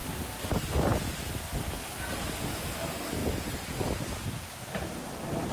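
Wind buffeting the microphone: a steady rushing noise broken by several low gusty thumps.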